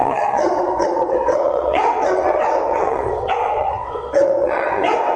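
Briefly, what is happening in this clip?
Many shelter dogs barking at once in a row of kennels, a continuous overlapping din with no pause.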